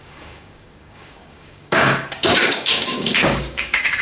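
Two dropped globes, a light hollow plastic one and a heavy metal-filled one, hit the floor about two seconds in with a sharp clatter. A second strong knock follows half a second later, then they bounce and rattle for about a second and a half.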